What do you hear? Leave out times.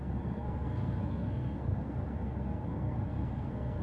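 A car driving, its engine and tyres making a steady low rumble.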